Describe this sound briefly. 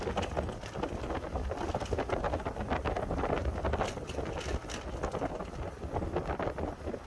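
Wind buffeting the microphone over the low, steady rumble of a vehicle travelling along a rough gravel road, with scattered irregular clicks.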